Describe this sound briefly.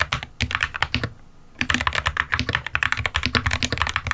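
Typing on a GamaKay MK61 61-key mechanical keyboard with spray-lubed Gateron Optical Yellow linear switches.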